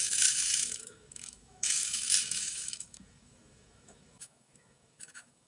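Chunky glitter dip powder pouring from a jar onto a swatch stick and a paper cupcake liner: a grainy hiss of falling particles in two stretches of about a second each, followed by a few faint ticks.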